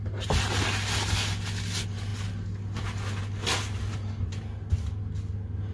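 A steady low hum with faint rustling handling noise and a sharp click about three and a half seconds in.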